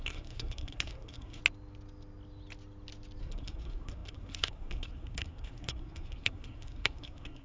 Poznan outskirts, Morasko Campus area - plastic strap
a loose strp of plastic tape jigling in the air, buzz of power transformer in the backgroud, voices of the sunday strollers